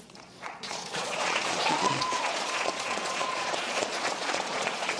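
Audience applauding, the clapping swelling in about a second in and then holding steady.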